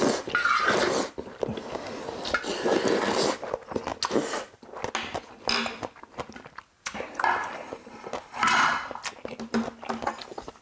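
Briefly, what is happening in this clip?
Close-miked eating of ramyun: wet slurping of noodles and broth with chewing, in repeated noisy bursts, and sharp clicks of a spoon against a metal ramen pot.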